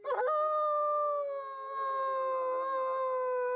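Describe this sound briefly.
White wolf howling: about four long, drawn-out howls with short breaks between them. A lower steady note sometimes runs beneath the main howl, and the last howl slides down in pitch before it stops.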